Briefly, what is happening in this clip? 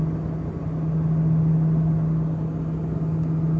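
Cabin drone of a small twin-engine turboprop plane in its climb after takeoff.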